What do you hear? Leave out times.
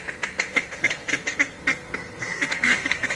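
Rapid, continuous duck quacking.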